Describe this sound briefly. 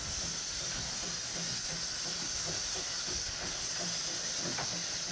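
Quarry Hunslet narrow-gauge saddle-tank steam locomotive standing with a steady hiss of escaping steam.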